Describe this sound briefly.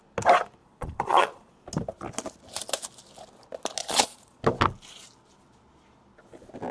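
Cardboard trading-card boxes being handled and set down on a desk: a run of knocks, scrapes and dull thuds.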